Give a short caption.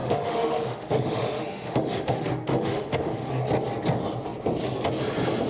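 Traeger nylon cleaning brush scrubbing back and forth across the metal grill grate of a Traeger Timberline 850 pellet grill, the grate wet with cleaning spray: a steady rasping scrub in repeated strokes.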